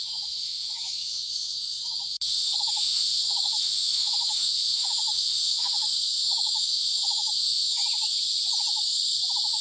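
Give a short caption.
Steady, shrill chorus of insects.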